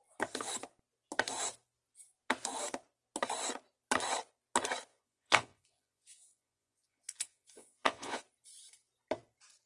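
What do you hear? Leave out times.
Hand-tool work on small wooden kumiko strips.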